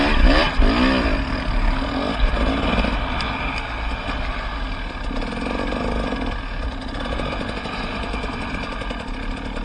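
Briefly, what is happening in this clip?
Off-road enduro motorcycle engine revving up and down repeatedly while being ridden through rough terrain, over a steady low rumble.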